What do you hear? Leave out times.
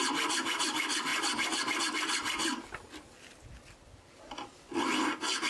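Round file rasping notches into the spine of a 4 mm N690 stainless steel knife blade, in long runs of quick strokes broken by short pauses.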